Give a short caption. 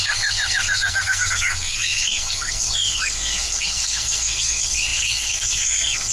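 Yellow-rumped marshbirds calling: a busy chatter of many short high chirps and whistles.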